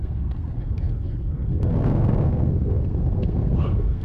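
Wind buffeting the camera microphone, a loud low rumble that swells toward the middle, with faint voices of players and spectators behind it.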